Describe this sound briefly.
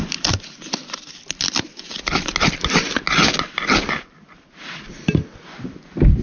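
Tinder being scraped, torn and crumpled by hand while a campfire is laid.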